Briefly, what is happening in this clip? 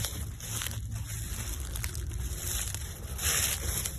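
Footsteps of rubber boots walking through dry grass and fallen leaves, the grass and leaves rustling with each step at a steady walking pace.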